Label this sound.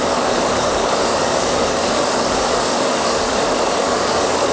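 jet aircraft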